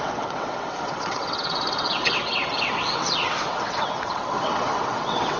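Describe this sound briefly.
Songbirds singing in a forest.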